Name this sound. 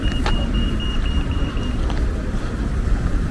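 crossing beeper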